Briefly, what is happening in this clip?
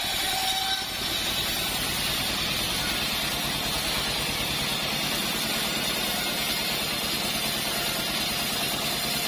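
Engine-driven mobile bandsaw mill running steadily while its blade saws lengthwise through a hard, heavy acacia log.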